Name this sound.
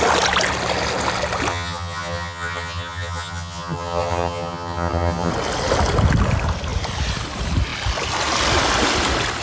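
waves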